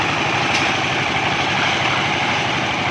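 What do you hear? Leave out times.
Concrete mixer running steadily, its motor and turning drum making a continuous mechanical drone.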